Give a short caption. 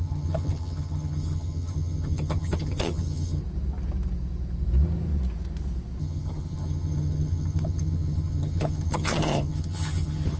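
Inside a pickup truck's cab, the engine runs with a steady low rumble.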